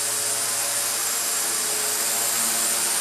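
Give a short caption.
Walkera 4G6S micro RC helicopter in flight: continuous electric motor whine and rotor hum, swelling and easing as it manoeuvres.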